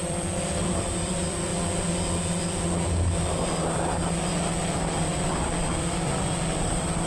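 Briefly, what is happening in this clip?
A DJI Phantom quadcopter's motors and propellers humming, heard up close from the camera on the drone, with rushing prop wash. The hum changes pitch a few times as the motor speeds shift, under a steady high-pitched whine.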